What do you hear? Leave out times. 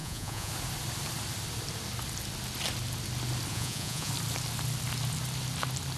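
Oil sizzling and crackling in a frying pan as more food goes in to fry.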